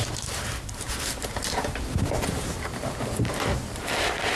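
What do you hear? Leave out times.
Soft handling noises as a cake half is slid onto a doily-covered baking tray: paper rustling, and a few light knocks and scrapes of a knife against the cake and tray.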